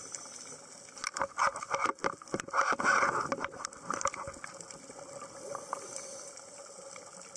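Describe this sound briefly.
Scuba diver's regulator exhaust, heard underwater.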